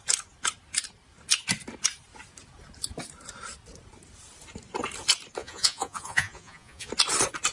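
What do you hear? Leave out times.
Close-miked eating: wet sucking, slurping and chewing, with many irregular clicks and lip smacks as thin-shelled pieces of spicy braised food are pinched apart by hand and eaten.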